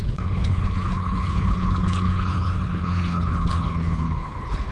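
A steady low engine drone with a fainter, higher steady whine over it. It dips away about four and a half seconds in and returns, with a few light clicks.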